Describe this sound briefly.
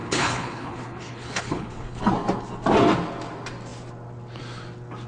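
Detroit Diesel Series 60 crankshaft knocking and clunking against the cast engine block as it is lowered on lifting straps and wiggled toward the main bearing saddles. There are about six sharp metal knocks with a short ring.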